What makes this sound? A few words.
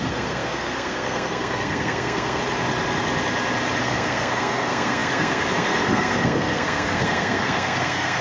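semi truck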